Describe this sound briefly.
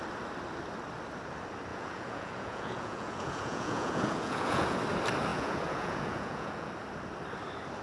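Sea waves breaking and washing over a rocky breakwater.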